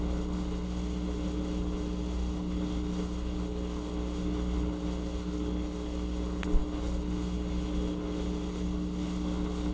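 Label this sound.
applause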